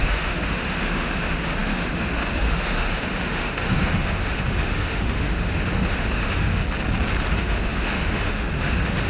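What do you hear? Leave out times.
Heavy rain on a car at highway speed heard inside the cabin: a steady wash of rain and tyre spray over a rumbling, uneven low end of road and wind noise from the thunderstorm's gusts.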